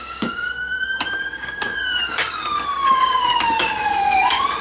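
A power tool spinning a 1961 Harley-Davidson XLCH Sportster engine over. Its motor whine rises, sinks slowly in pitch, then picks up again near the end, with a regular click about every two-thirds of a second from the turning engine. The engine is turning more freely now that the cam's thrust washer has been lifted back up, rather than sitting cocked and making the cam rub.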